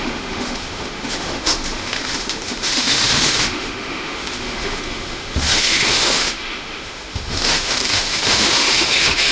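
A rotted backing sheet being peeled and torn off a rusty steel keyboard plate: a run of ripping, scraping rasps, the loudest about five and a half seconds in and over the last two seconds.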